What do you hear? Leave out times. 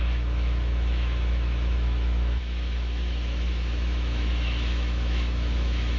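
Sandblasting inside a blast cabinet: a steady loud hiss of abrasive media from a pressure-pot blaster striking a steel motorcycle rim, with a constant low machine hum underneath. The hiss brightens for short stretches a few times as the nozzle moves over the rim.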